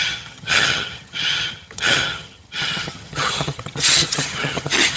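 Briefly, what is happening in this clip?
A person panting hard close to the microphone, out of breath from the climb.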